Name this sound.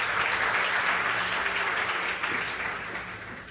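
audience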